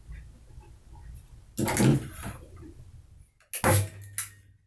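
Hand staple gun firing a staple through linen canvas into a wooden stretcher bar: one sharp snap near the end, about two seconds after a duller knock and rustle of handling.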